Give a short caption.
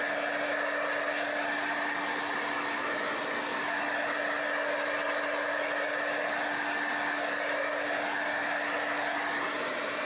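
Corded handheld craft heat gun blowing steadily with a constant hum and whine, drying freshly applied chalk paste.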